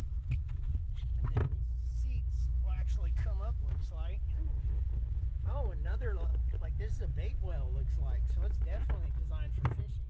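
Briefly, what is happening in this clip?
A loud, steady low rumble throughout, under indistinct voices. A few sharp knocks.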